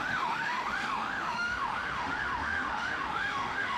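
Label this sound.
police siren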